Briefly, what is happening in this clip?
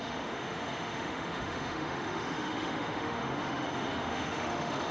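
Former JNR 183 series electric train running slowly into a station out of service, its rolling and running noise growing steadily louder as it approaches.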